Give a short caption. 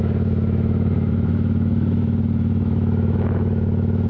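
A cruiser motorcycle's engine runs at an even pitch while the bike is ridden along the road, heard from the rider's seat.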